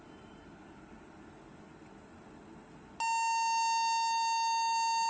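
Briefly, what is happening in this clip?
WAP-7 electric locomotive's horn, sounded for departure.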